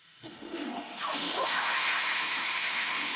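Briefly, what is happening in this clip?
Commercial toilet flushing on a chrome flushometer valve.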